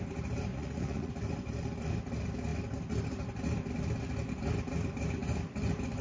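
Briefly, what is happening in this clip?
Engine of a blue New Edge Ford Mustang drag-radial race car running loudly at idle, with some revving.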